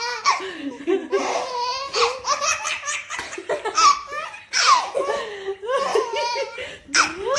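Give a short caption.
A baby laughing hard, in repeated high-pitched bursts of laughter.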